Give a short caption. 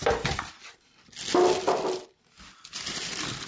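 Clear plastic bag wrapping an air fryer crinkling and rustling as it is handled among cardboard and styrofoam packing.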